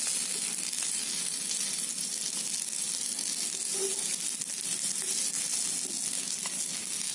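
Chicken pieces sizzling steadily on a hot ridged non-stick grill pan, with a few light taps of metal tongs as the pieces are turned.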